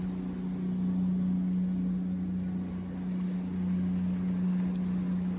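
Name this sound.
motorboat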